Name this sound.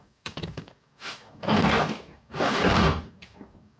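thuds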